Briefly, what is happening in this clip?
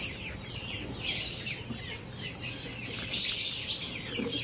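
Many small birds chirping densely and continuously.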